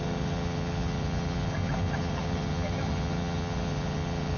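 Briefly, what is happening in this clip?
Steady electrical mains hum.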